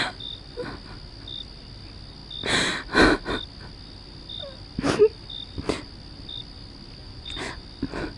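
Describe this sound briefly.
A young woman crying.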